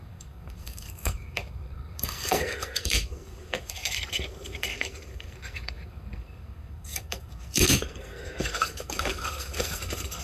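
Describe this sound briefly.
Double-sided red-liner tape being unrolled and pressed onto card, with paper rustling and scattered crisp clicks.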